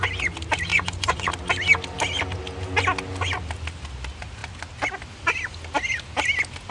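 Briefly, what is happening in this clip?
Ducklings calling with quick runs of short, high peeps while dabbling and splashing in a shallow plastic wading pool.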